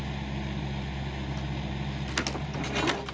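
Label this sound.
excavator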